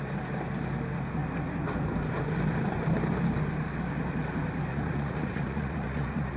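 Boat engine running steadily at idle, with a constant wash of wind and sea noise over it.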